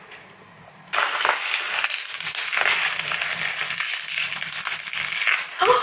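Clear plastic packaging crinkling and crackling as it is handled and pulled open by hand, starting suddenly about half a second in and going on for about four and a half seconds. A short vocal exclamation comes near the end.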